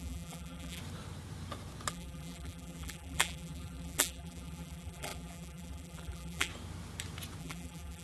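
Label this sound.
ribbon connector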